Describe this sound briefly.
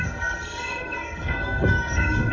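Railroad grade-crossing warning bell ringing steadily while the Amtrak Texas Eagle passenger train runs past over the crossing with a low rumble and scattered wheel clicks on the rails.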